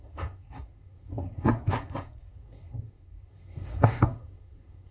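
Knocks and thumps from a white baking dish being handled and shifted on a kitchen counter while puff pastry is pressed into it: a cluster of knocks about one and a half to two seconds in, and two more just after four seconds.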